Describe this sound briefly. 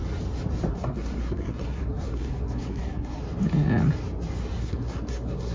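Soft pastel rubbed over watercolor paper by hand: a faint, scratchy rubbing made of many light strokes.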